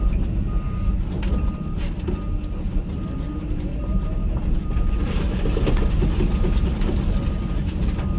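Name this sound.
excavator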